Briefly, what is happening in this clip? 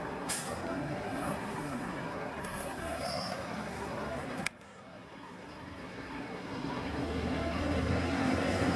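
City transit bus engines running as the buses pull away, with a few short, sharp air-brake hisses.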